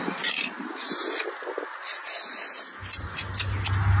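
Mantis shrimp shell crackling as it is broken apart by hand: a few sharp crackles, then a quicker run of crackles with sucking as the meat is eaten from the shell near the end.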